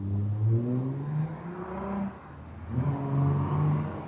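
A road vehicle's engine accelerating close by: its note climbs in pitch for about two seconds, drops at a gear change, then climbs again.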